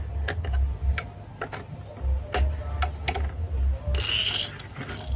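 Small hand-handling clicks and knocks of a screwdriver and a plastic wall-switch plate, about ten of them, the loudest about two and a half seconds in, followed by a second-long scraping rustle a little after four seconds.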